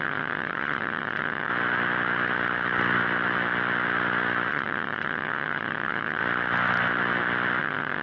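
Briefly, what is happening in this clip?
Space-sound drone of the kind used to represent a moon.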